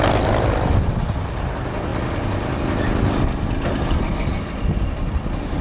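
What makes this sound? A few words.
truck engine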